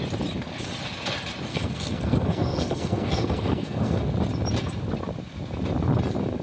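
Kobelco hydraulic excavator working, its diesel engine running under load as the boom swings and the bucket dumps and digs soil and stones, with irregular scraping and clatter of the material.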